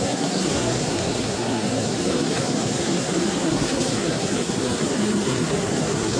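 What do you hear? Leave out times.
Fast-flowing mountain river rushing over and around boulders: a steady, low rushing noise with a few faint ticks.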